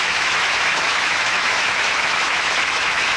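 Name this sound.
audience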